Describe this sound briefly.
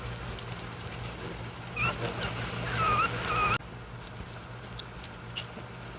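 French bulldog puppies eating wet mush from a stainless-steel puppy feeder: a run of small wet clicks and lapping.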